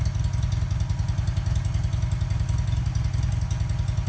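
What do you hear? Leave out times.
BMW flat-twin (boxer) motorcycle engine idling steadily.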